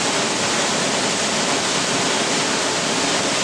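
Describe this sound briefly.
Waterfall.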